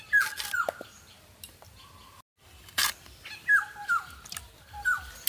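An animal's short, high whining calls, each dropping quickly in pitch, about five in all, some in close pairs, among sharp clicks from a blade cutting raw green bananas.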